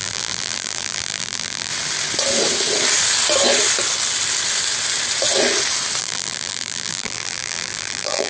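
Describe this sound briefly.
Boiled chowmein noodles sizzling in hot oil in a kadai while a metal spatula stir-fries them, its short strokes scraping and tossing against the pan.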